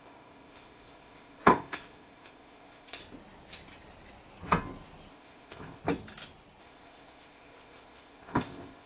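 Four dull knocks a few seconds apart, with faint clicks between them, as an alloy road wheel is hung on the hub and its wheel nuts are threaded on by hand.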